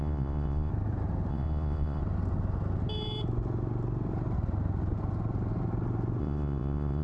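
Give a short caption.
A pack of motorcycles running close together with a steady engine rumble, punctuated by horn toots.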